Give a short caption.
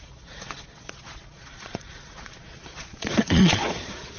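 Footsteps of a person walking along a dirt woodland path strewn with leaves, in a steady soft rhythm.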